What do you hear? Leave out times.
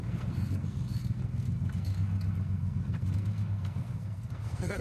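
Toyota 4Runner's V6 engine running steadily at low revs as the lifted truck crawls slowly over rocks in low gear.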